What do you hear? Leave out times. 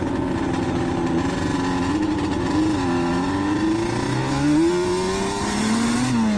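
Sport quad ATV engine heard from on board, revving up and down as it is ridden over sand dunes.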